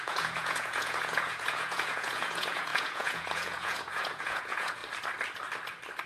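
A congregation applauding: many people clapping together in a dense, steady patter that fades out near the end.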